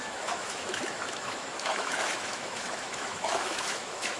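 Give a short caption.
Hands splashing and scooping mud in shallow, muddy river water, many irregular splashes over the steady sound of flowing water.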